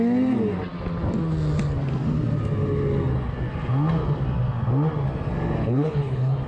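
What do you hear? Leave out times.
Two-stroke mountain snowmobile engine revving up and down as it is ridden through deep powder, its pitch rising and falling with the throttle.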